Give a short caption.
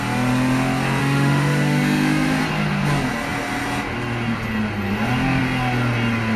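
BMW E30's M50 straight-six engine heard from inside the cabin under hard track driving. It repeatedly rises in revs and drops back with gear changes and braking.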